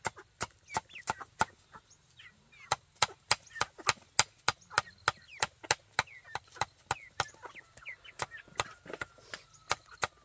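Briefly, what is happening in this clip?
Hens clucking around a coop.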